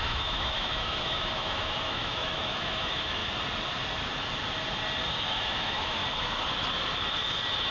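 Turbofan jet engines of taxiing airliners running at idle thrust: a steady hissing whine, a little louder near the end as a KLM Embraer E175 taxis close by.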